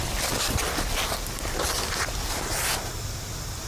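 Soft rustling and brushing as a person shifts from lying prone to kneeling on a ground mat and grass, several light scuffs over the first three seconds, then quieter.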